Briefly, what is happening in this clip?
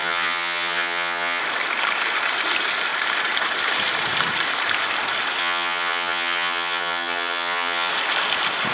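Steady rushing of flowing stream water, an even hiss with no clear rhythm or breaks.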